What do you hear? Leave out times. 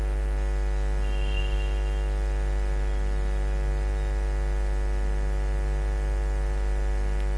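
Steady electrical mains hum with many overtones, and a constant high-pitched whine above it.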